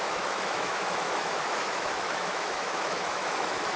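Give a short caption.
Shallow rocky stream running: a steady rushing of water over stones, unchanging throughout.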